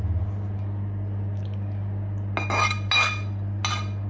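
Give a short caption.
Metal spoon clinking and scraping against a frying pan and a ceramic plate as sauce is spooned out over pasta.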